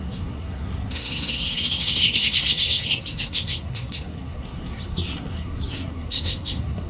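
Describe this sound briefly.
Small birds chirping in the background.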